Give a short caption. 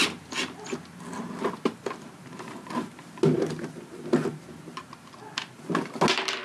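Scattered knocks and clicks of a cordless drill and plastic pool-cleaner parts being handled and set down on a wooden table.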